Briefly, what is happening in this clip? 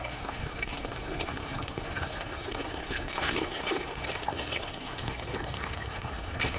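Hydroponic nutrient solution splashing and churning in a reservoir tank, a steady watery rush with scattered crackles.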